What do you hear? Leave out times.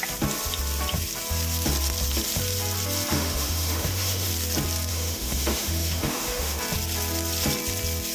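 Chopped onion sizzling in hot oil in a nonstick frying pan, the sizzle starting suddenly as the onion goes in, with occasional scraping as a wooden spatula stirs it.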